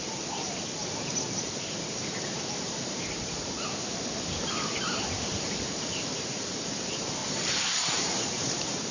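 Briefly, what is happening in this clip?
Outdoor bush ambience: a steady hiss with faint, scattered bird chirps.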